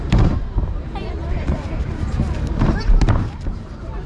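Judoka thrown onto foam judo mats, the body and the breakfall arm slap landing in sharp smacks: one about a third of a second in, then two more close together near the end.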